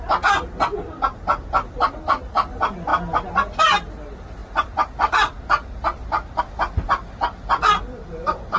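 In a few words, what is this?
chicken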